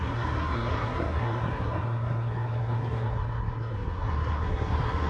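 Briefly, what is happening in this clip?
Peterbilt 379 semi truck's diesel engine running steadily.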